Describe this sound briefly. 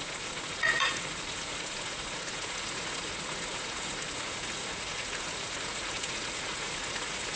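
Bamboo shoots and river fish sizzling and simmering in sauce in an aluminium wok, a steady hiss that slowly grows louder.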